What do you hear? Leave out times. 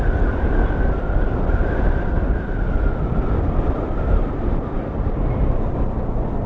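Motorcycle riding at steady speed: a constant rush of engine, wind and road noise.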